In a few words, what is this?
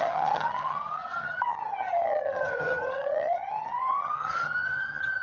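siren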